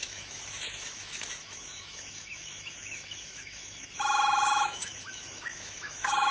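Telephone ringing: two rings, each under a second long, about two seconds apart.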